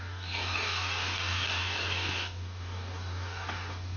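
Air being drawn through the Tauren RDA's airflow holes during a vape hit: a steady hiss that starts about half a second in and stops suddenly about two seconds later.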